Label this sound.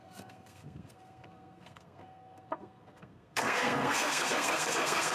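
engine starter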